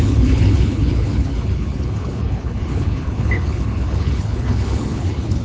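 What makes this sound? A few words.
freight train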